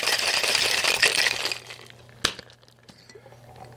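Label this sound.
cocktail shaker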